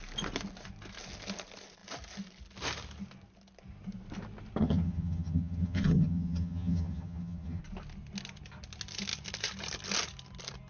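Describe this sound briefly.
Foil trading-card pack wrappers crinkling and tearing open, with cards and plastic sleeves being handled in short bursts.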